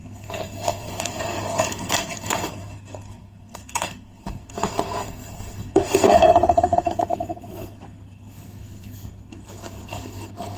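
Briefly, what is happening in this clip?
Kinetic sand being cut and scraped with a blade: soft grainy scrapes and a few sharp taps.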